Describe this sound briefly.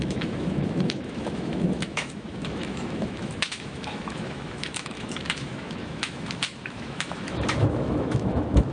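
Thunderstorm: a continuous rolling rumble of thunder under steady rain.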